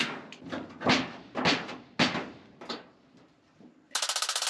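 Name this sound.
chickens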